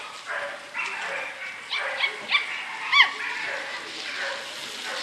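A dog yipping and whining: about five short, high yelps that fall in pitch, one at the start and most bunched together about two to three seconds in.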